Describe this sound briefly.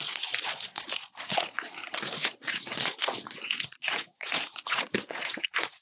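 Close-up crinkling and rustling of a dried grass plume and a silver tinsel garland brushed and handled against a binaural microphone. It is a dense stream of small crackles.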